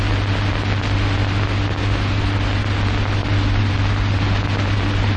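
Steady hiss and low hum of an old film soundtrack, with scattered faint crackles.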